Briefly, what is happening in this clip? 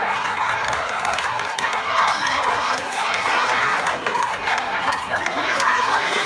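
Crowd of spectators in stadium bleachers, many voices chattering and calling out over one another with no single clear speaker.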